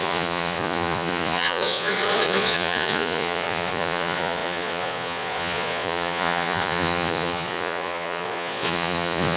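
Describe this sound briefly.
Two 30-pound wedge combat robots driving on the arena floor: a steady rattling rumble of wheels and drive motors, with a few knocks, over the chatter of voices.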